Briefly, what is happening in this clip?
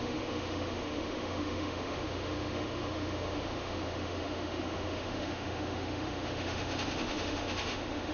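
Steady mechanical hum with a low drone, a faint steady tone and hiss, from a running machine.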